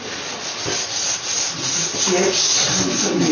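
Raw potatoes being grated by hand on a metal grater: repeated rasping strokes.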